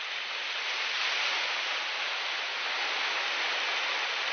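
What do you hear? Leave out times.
Surf breaking on a sandy beach: a steady rushing wash of waves that swells and ebbs.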